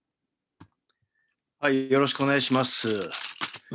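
Silence, a faint click about a second in, then a man speaking from about two seconds in.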